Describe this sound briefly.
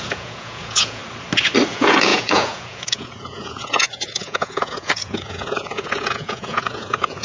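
Small parts clicking and scraping as they are handled and fitted onto the hub of a string trimmer head.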